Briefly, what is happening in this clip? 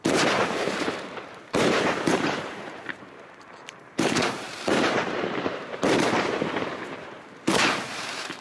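A 239-shot firework compound (cake) firing.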